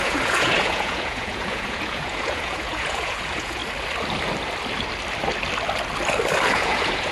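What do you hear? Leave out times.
Small waves of the Black Sea lapping and washing over shoreline rocks and pebbles: a steady wash with about five louder surges.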